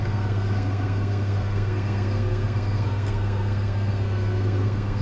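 John Deere 7810 tractor's six-cylinder diesel engine running steadily, a constant deep drone heard from inside the cab.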